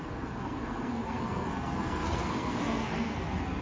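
A car driving along the street, a steady hum of engine and tyres that grows a little louder toward the middle and eases off a little near the end.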